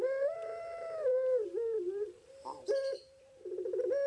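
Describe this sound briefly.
Female ringneck (Barbary) dove, the Indonesian puter, cooing over and over in a rhythmic, crying-style coo.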